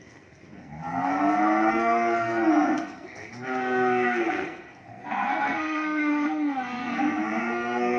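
Cattle mooing: three long calls one after another starting about half a second in, the last one the longest.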